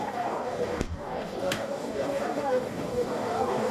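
A large knife chopping into a big bhetki fish on a wooden log block: one loud chop about a second in, with two lighter knocks near the start and shortly after, over continuous background chatter.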